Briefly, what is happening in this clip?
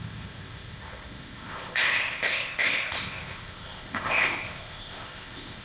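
Metal spoon clinking against a small ceramic bowl and the cooking pot while ingredients are scraped into the pot.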